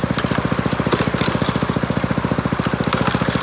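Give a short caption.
Small engine-driven water pump running steadily to feed a high banker, with gravel and rock clattering and rattling on the grizzly now and then.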